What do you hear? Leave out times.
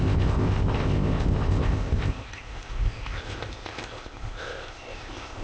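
Electric mountain bike riding over a rough dirt-and-stone trail: tyre roar and rattling of the bike over the ground, with wind rushing over the helmet-camera microphone.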